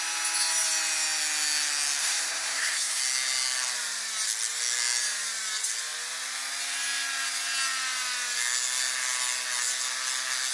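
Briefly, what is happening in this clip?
Handheld rotary tool with a sanding drum grinding the die-cast metal body of a Hot Wheels car. It gives a steady high motor whine over a grinding hiss, and the pitch dips briefly several times as the drum is pressed harder into the metal.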